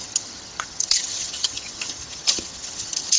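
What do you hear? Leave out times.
Dry twigs crackling and snapping in a small twig fire.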